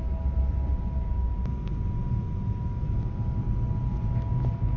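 Electric commuter train running at speed, heard from inside the carriage: a steady low rumble with a thin constant tone above it and a few light clicks.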